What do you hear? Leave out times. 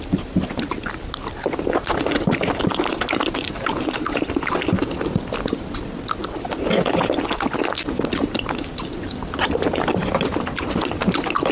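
Close-miked mouth sounds of eating cheese-sauce-and-chili loaded fries: wet chewing and biting with many quick smacks and clicks, sped up to double speed.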